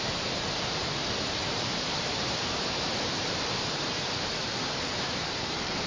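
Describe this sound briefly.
Falcon 9 first stage's nine Merlin 1D engines firing just after liftoff: a steady, even rushing rumble that spreads from deep bass up to a high hiss.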